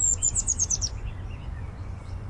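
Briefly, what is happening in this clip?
Birdsong: several birds chirping.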